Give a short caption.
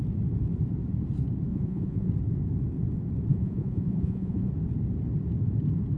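Steady, loud rumble of jet engine and airflow noise inside an airliner cabin during the climb after takeoff.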